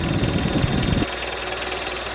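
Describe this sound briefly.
Car engine idling steadily after an oil change.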